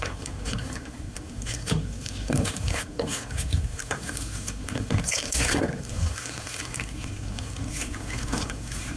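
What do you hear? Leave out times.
Glossy slime with foam beads and clay pieces being stretched, folded and pressed by hand.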